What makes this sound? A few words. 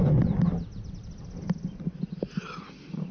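human voice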